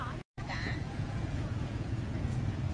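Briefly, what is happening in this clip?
Busy street-market ambience: background chatter of vendors and shoppers over a steady low rumble of motorbike engines.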